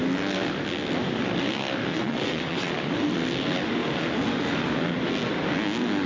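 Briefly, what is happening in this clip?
Several motocross bikes running hard on a supercross track, their engines overlapping and revving up and down as riders throttle on and off through turns and jumps.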